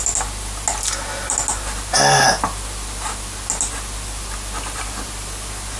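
Computer mouse clicks: a handful of sharp, short ticks spread over the first four seconds, over a steady low hum. A brief wordless voice sound about two seconds in.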